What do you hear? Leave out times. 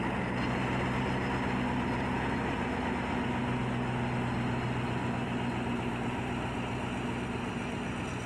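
Alsthom AD24C diesel-electric locomotive's engine running loud and steady as it starts the train away from the station.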